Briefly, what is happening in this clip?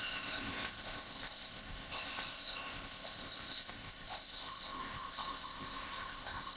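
H1000L vertical orbital coil wrapping machine running, its ring winding paper tape around a coil.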